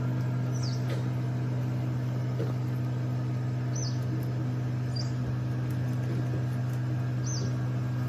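A steady low hum with an even pitch runs throughout. A few short, high, falling bird chirps sound over it.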